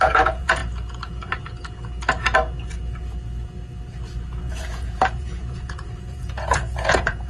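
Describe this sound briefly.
Irregular clicks, knocks and light clatter of a Telechron Selector clock being handled and fitted back into its case, in several short bursts.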